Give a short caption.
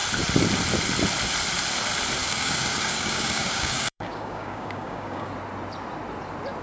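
Park fountain jets spraying and splashing into the basin: a steady rushing hiss of falling water.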